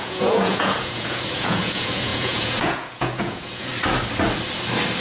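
Steady background hiss broken by several short knocks and bumps as a person gets up from a table and moves away. The sharpest knock comes a little before the middle.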